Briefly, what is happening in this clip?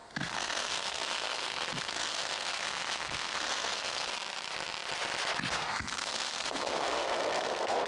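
Fireworks.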